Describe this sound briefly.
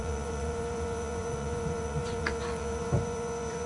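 Steady electrical-sounding hum made of several steady tones.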